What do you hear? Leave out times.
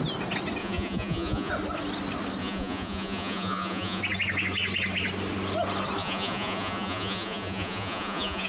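Several wild birds calling and singing in open woodland, short high notes scattered throughout.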